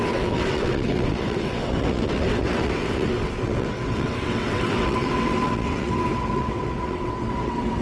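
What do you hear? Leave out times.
Koleje Mazowieckie electric commuter train running in along the platform, its wheels and running gear rumbling on the rails.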